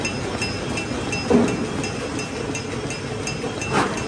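Sparkler stick machine running with a steady hum and a sharp, regular tick about three times a second. Two louder clanks come about one and a half seconds in and near the end.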